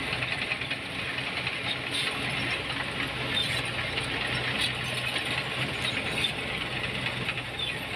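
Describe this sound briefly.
New Holland 8060 combine harvester's diesel engine running as the machine travels on its tracks, a loud steady mechanical din.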